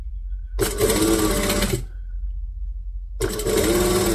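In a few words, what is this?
sewing machine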